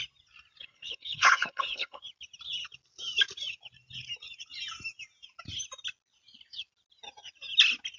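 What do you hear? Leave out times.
A flock of chickens clucking, with many short calls overlapping and scattered sharp clicks in between.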